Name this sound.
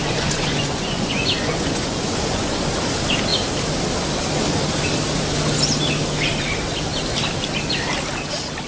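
water splashing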